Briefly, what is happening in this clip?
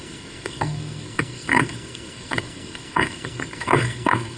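House sparrows pecking at birdseed in a feeder.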